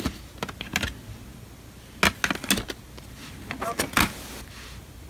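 Plastic DVD case and disc being handled: scattered small clicks and taps in a few clusters, with one sharper snap about four seconds in.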